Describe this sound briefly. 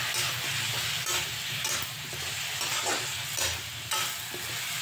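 Diced potatoes and onions frying in oil with ground spices in a metal kadhai, a steady sizzle, while a spatula stirs them, its strokes knocking on the pan in frequent sharp clicks. This is the stage where the masala is fried with the vegetables.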